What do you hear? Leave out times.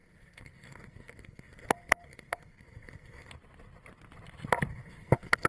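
Mountain bike rolling along a dirt singletrack trail: steady rolling noise with scattered sharp rattles and knocks from the bike as it goes over bumps, several in quick clusters.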